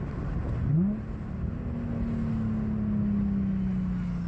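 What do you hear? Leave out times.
Infiniti G35 coupe's 3.5-litre V6.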